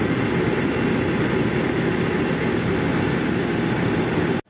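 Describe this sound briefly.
Excavator's diesel engine running steadily, heard close up in the open engine bay.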